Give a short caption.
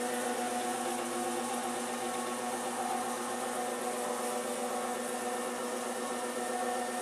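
A steady electric hum made of several even tones, unchanging throughout.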